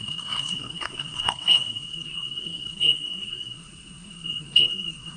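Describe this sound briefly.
Night insect chorus: a steady high trill.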